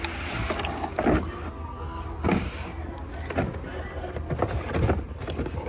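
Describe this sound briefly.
Scattered knocks, clicks and rustles of boxed toy packaging, plastic and cardboard, being handled on a store shelf, over a steady low hum.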